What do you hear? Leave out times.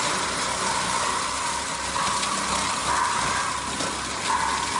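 Compact track loader's diesel engine running under load while its forestry mulcher head's spinning drum shreds brush and saplings, a steady mechanical din.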